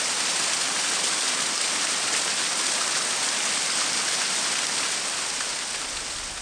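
Small hot-spring waterfall splashing steadily into a rocky pool, a continuous rushing hiss. It eases a little near the end as a low rumble comes in.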